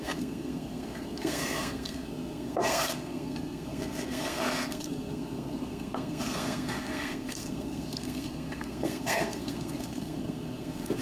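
Cleaver slicing raw skirt steak on a wooden cutting board: a slow series of slicing strokes, each a short scrape of the blade through the meat, with one sharp knock of the blade on the board a little under three seconds in.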